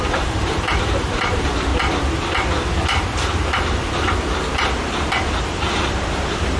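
Manual hydraulic pump of a Noblelift TFD80 scissor lift table being worked stroke by stroke to raise the table, with a sharp click about twice a second; the clicks stop about five seconds in. A low steady hum runs underneath.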